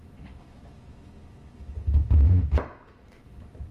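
Kitchen knife cutting down through a quarter of a head of cabbage onto a plastic cutting board: a loud cut with heavy thuds against the board about two seconds in, lasting about a second, then a light knock near the end.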